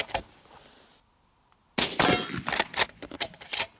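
A moderated bolt-action rifle fired once about two seconds in, a sudden loud crack; a sharp click comes right at the start, and a run of smaller clicks and knocks follows the shot.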